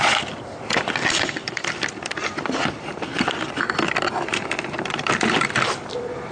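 Irregular sharp clicks and knocks of a hand-held camera being carried and set down, with footsteps on concrete.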